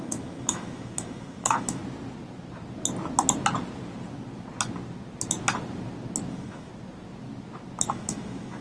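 Computer mouse clicking sharply and irregularly, many clicks in quick pairs, over quiet room tone.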